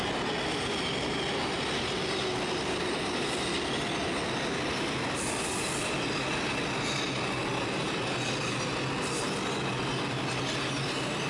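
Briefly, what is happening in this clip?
R62A subway train approaching through the tunnel, a loud steady rumble of wheels on rail.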